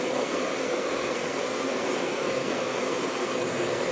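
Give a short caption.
Canister vacuum cleaner running steadily, a constant rushing hum.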